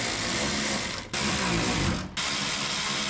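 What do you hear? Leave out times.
Cordless electric ratchet running, driving the bolts that hold up a car's belly pan.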